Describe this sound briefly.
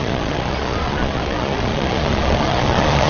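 Surf breaking and washing up a sandy beach, with wind on the microphone.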